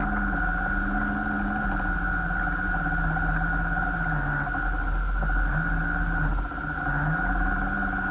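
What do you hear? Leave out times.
RC boat's motor running, its low hum stepping and arching up and down in pitch again and again, under a steady high whine.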